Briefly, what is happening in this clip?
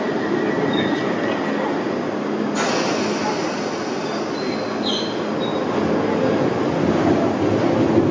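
London Underground 1973 Stock tube train pulling out of the platform.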